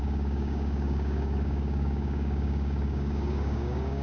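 Willys jeep engine idling steadily, a low, even engine note with no revving.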